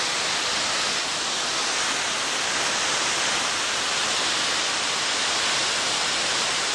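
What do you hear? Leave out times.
Large waterfall's falling water, heard close to the base in its spray: a loud, steady rushing noise.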